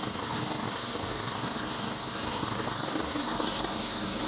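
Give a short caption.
Eurocopter EC135/Airbus H135 helicopter running on the ground with its rotors turning.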